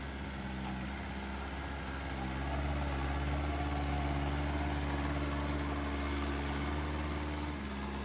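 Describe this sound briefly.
JCB backhoe loader's diesel engine working under load while the front loader bucket pushes and lifts brush and soil.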